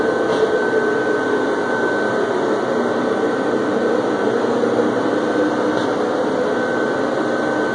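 Airblown inflatable's built-in blower fan running steadily: an even rush of air with a thin, constant whine above it.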